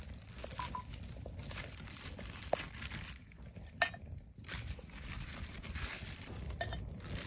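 Crinkling of a thin plastic bag as hands untie it and handle it over a small metal teapot, with a single sharp clink a little after three and a half seconds in.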